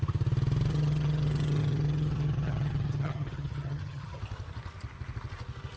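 A small engine running with a fast, steady putter, loudest in the first half and then fading away.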